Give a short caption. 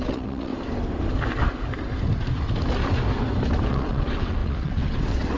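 Mountain bike riding fast down a dirt trail: steady rushing wind on the microphone and tyre roar, broken by frequent short clatters and knocks as the bike runs over bumps.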